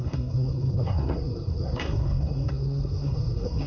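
Truck-mounted borewell drilling rig's engine running steadily, with a high steady whine above it and a few sharp metallic clicks and knocks, the loudest about two seconds in.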